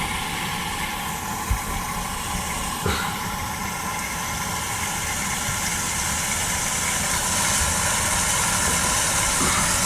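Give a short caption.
Water from a garden hose running at full flow down an old buried drainpipe, a steady rushing rumble with a few light knocks. The pipe takes the flow without backing up, a sign that the drain is clear.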